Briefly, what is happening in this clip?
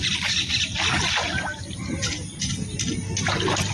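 Soft sloshing and splashing of legs wading through shallow muddy water, with scattered small clicks and splashes.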